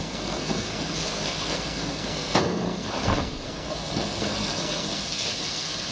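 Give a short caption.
Sany SY215C hydraulic excavator running steadily while its bucket breaks and drags concrete rubble.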